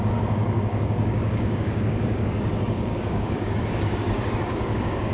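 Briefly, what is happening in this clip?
A steady low mechanical hum at a constant pitch over outdoor background noise.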